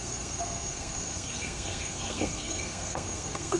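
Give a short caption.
Insects buzzing in a steady high background, with a few light knocks and clicks as PVC pipe fittings are handled.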